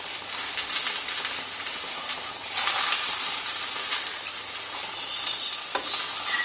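Thick mutton masala being ladled and spread over a layer of cooked rice in a non-stick pot, the ladle tapping and scraping with scattered clicks, over a steady hiss from the pot on the stove.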